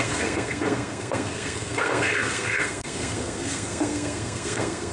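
Sliced onions and shallots sizzling in oil in an earthenware pot, being sautéed until soft, with a spatula stirring them in several irregular strokes against the clay.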